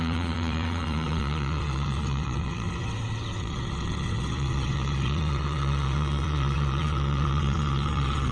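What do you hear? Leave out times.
Tractor diesel engine working under load, pulling a rotavator through a flooded paddy field, its note rising and falling with engine speed.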